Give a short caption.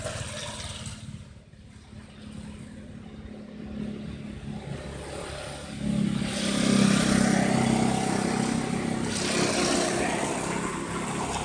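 An engine running steadily, a low hum under a rushing noise.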